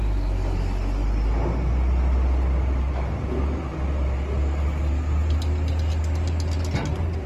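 Heavy cargo truck's diesel engine running with a steady low rumble as the truck drives up a steel ferry loading ramp. About five and a half seconds in there is a quick run of sharp clicks.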